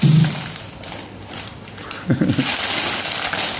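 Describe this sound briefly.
Christmas wrapping paper crinkling and tearing in irregular rustling bursts as a toddler pulls it off a present, with a couple of brief vocal sounds.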